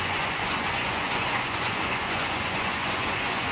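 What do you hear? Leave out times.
Steady rain falling: an even, unbroken hiss of drops.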